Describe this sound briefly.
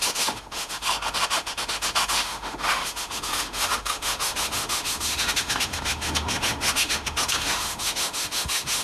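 Coarse 240-grit sandpaper rubbed by hand over a Porsche 996 brake caliper to strip the old peeling lacquer and paint. It is a rapid back-and-forth scraping that keeps going, with brief pauses now and then.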